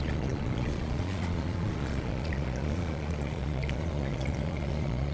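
Aquarium filter running: a steady trickle of water splashing into the tank with scattered small drips, over a low steady hum.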